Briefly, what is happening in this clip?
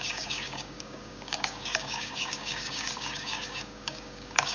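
A spoon stirring a thick yogurt and spice marinade in a glass bowl: fast, continuous scraping and clinking against the glass. A few sharper knocks stand out.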